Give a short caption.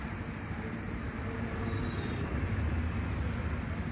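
Traffic in a standstill jam: a continuous low rumble of idling truck and bus engines.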